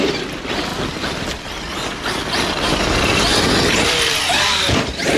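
Traxxas X-Maxx RC monster truck driving on a gravel dirt lot: its electric motor whines up and down with the throttle while the tyres crunch and throw gravel. A sharp knock comes a little after four and a half seconds in.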